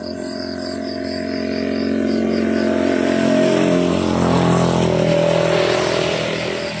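A vehicle drives past on the road: its engine hum swells, peaks about four and a half seconds in with its pitch dropping as it goes by, then fades. Crickets chirp in a fast pulsing rhythm underneath and are drowned out while it passes.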